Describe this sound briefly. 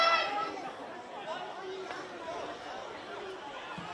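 Voices at a football ground.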